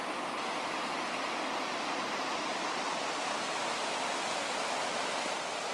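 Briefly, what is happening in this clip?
Cummins Falls waterfall rushing, a loud steady roar.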